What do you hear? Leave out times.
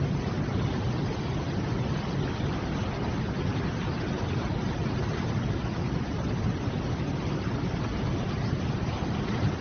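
Whitewater river rapids rushing over boulders: a steady, unbroken rush of water with a strong hiss.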